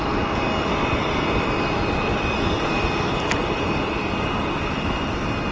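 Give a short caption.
Airbus A320 airliner's jet engines running at taxi power: a steady rush with high held whining tones, slowly growing fainter.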